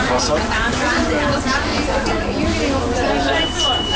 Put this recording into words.
On the train near Sandycove and Glasthule station. Train stopping, doors opening and closing.